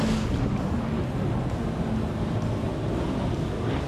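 Brand-new jet ski's engine running steadily under way, still speed-restricted for its break-in, with water rushing past and heavy wind on the microphone.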